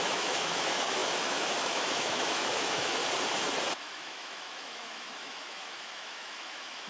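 Water rushing in a shallow sheet over the limestone of a waterfall, a steady noise. About three and a half seconds in it drops abruptly to a quieter, more distant rush.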